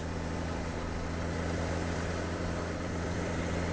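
Honda Gold Wing GL1800 motorcycle under way: its flat-six engine running at a steady low hum under an even hiss of wind and road noise.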